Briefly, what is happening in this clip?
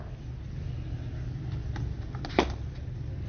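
Cricket bat striking a leather ball.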